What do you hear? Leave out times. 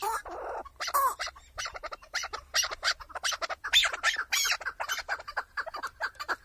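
Chukar partridge calling.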